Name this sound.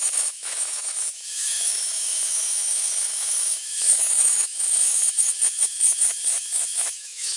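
angle grinder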